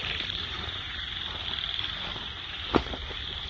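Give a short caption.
A steady, high-pitched chorus of calling forest animals, with a few short sharp clicks.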